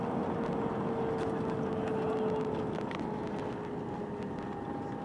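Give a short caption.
Airliner cabin noise on an Airbus A320 coming in to land: a steady rush of air and engine noise under a steady whine that slides slightly lower.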